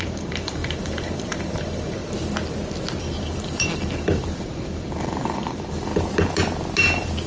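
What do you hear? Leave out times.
Kitten eating wet food from a ceramic bowl: soft licking and smacking clicks.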